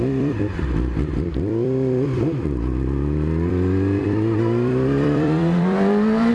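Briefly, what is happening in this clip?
A 2017 Yamaha R6's inline-four engine through an Akrapovič full titanium exhaust, heard from on the bike while riding.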